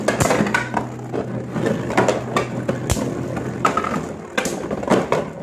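Two Beyblade Burst spinning tops battling in a plastic stadium. Repeated sharp, irregular clacks sound as the tops strike each other and the stadium wall.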